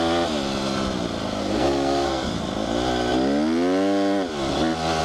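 Honda CRF150R dirt bike's single-cylinder four-stroke engine being ridden under throttle. Its pitch climbs and then drops back about three times.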